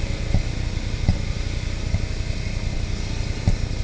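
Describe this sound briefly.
Steady low rumble of fire apparatus engines running, with scattered small clicks and knocks.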